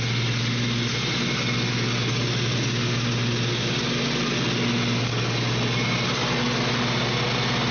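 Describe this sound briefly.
John Deere riding lawn tractor's engine running steadily.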